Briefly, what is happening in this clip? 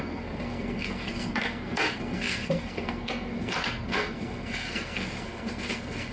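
Hard plastic clicks and knocks from handling a wet-and-dry vacuum's parts, the motor head pressed onto its drum and a bag of caster wheels handled.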